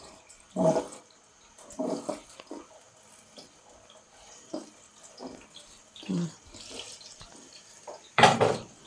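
Chopped onions frying in hot oil in a metal pot: a light, crackly sizzle with scattered pops, and one short, louder burst about eight seconds in.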